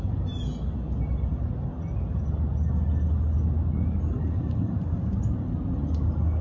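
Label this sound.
rocket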